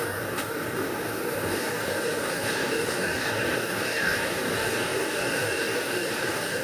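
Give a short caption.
Small dental soldering torch burning with a steady hiss as its cone flame heats an orthodontic appliance joint for silver soldering.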